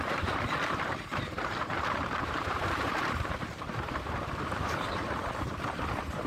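Wind buffeting the microphone: a loud, rumbling rush that swells and eases.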